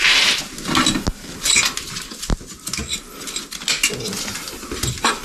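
Cast-aluminium intake plenum being worked into place on the engine and aligned over the EGR valves: scattered sharp metal clicks and knocks, with short scrapes and rustles between them.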